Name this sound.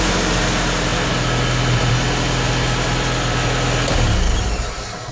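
car engine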